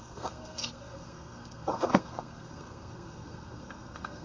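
Light metallic clicks and one louder knock about two seconds in, as lug nuts are pushed by hand into the deep recessed lug holes of an aftermarket wheel, over a low steady hum.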